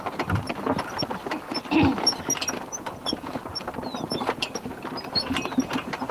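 Horse pulling a cart on a dirt road: irregular hoof clops with the cart and harness rattling and knocking.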